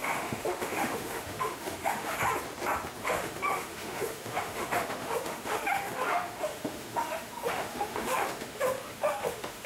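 Lagotto Romagnolo puppies yipping and whimpering, short high calls coming two or three a second without a break.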